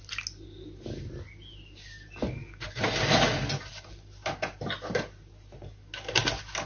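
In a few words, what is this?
whisk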